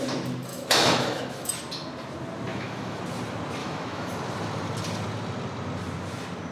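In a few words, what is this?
metal gate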